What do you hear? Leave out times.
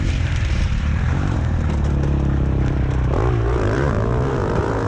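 KTM motocross bike engine revving up and down again and again as the rider accelerates, shifts and backs off around the track, heard close from the rider's helmet.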